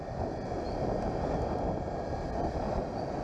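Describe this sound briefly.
Small motorcycle engine running steadily while riding through town traffic, with heavy wind rumble on the bike-mounted microphone and faint pitch glides as the engine speed shifts.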